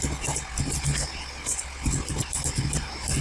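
Typing on a computer keyboard: a run of irregular key clicks, several a second.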